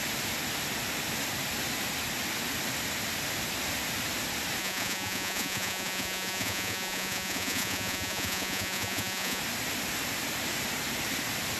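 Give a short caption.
River waterfall and rapids rushing steadily over rocks.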